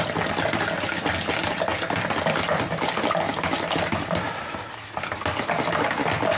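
Wire whisk beating a runny sauce of cola and ketchup in a ceramic bowl: a quick run of clicks and scraping against the bowl, with a short lull about five seconds in.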